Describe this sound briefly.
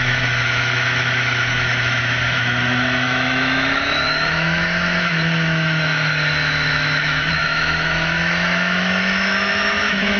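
Sport motorcycle engine heard close up from a camera on the fairing.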